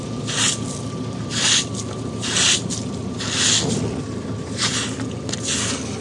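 Short straw broom sweeping muddy water off a wet concrete slab: a wet swish with each stroke, about once a second.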